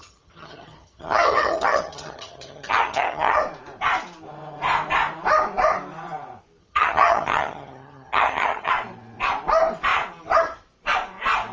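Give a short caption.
Two whippets, an adult and a puppy, barking at each other in play over a plastic bottle.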